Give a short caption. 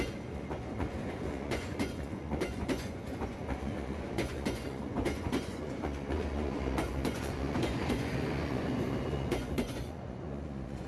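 Mutiara Selatan passenger train's stainless-steel coaches passing close by, their wheels clacking over the rail joints over a steady rumble.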